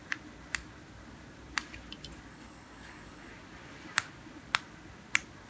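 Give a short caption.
Small plastic push-buttons on handheld remote controls being pressed: about a dozen short, sharp clicks at irregular intervals.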